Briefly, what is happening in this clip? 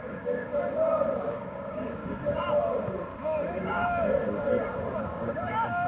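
Scattered voices calling and shouting across a football pitch, faint and short, over a low hum of outdoor ground ambience.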